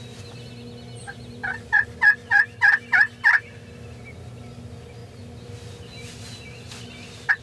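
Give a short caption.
Turkey yelping: a few single yelps, a run of about eight evenly spaced yelps, a few more single notes.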